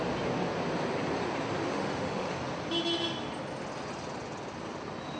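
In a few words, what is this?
traffic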